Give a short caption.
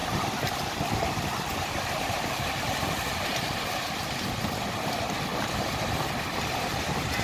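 Small surf breaking and washing up on a sandy shore, a steady hiss, with wind rumbling on the microphone.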